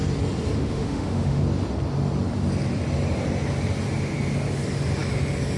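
Steady low hum of car wash machinery running, with a few low steady tones under a noisy hiss.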